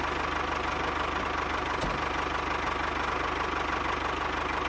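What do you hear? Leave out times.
Tractor engine running steadily.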